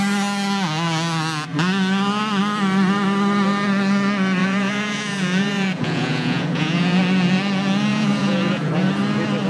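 Several two-stroke racing mopeds (Mofas) running at high revs, giving a loud steady buzz made of overlapping engine notes. The pitch wavers, dipping briefly twice early on and again about five and a half seconds in.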